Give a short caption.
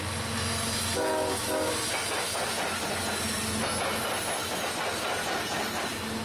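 Union Pacific diesel locomotive horn blowing the grade-crossing pattern: long, long, short, long.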